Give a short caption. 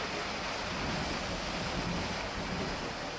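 Geyser and boiling hot spring venting steam and water.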